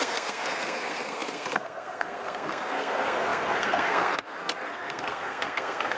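Large-scale model train freight cars rolling along the track, a steady rushing rumble of wheels with scattered light clicks over the rail joints. The sound changes abruptly twice.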